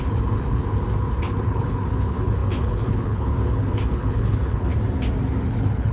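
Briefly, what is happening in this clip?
Steady cabin noise aboard a Boeing 737 MAX 8: a loud low rumble with a steady whine.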